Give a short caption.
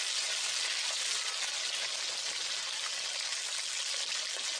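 Pieces of boal fish sizzling as they shallow-fry in hot mustard oil in an iron kadai. The sizzle starts suddenly as the fish goes into the oil and goes on as a dense, steady hiss.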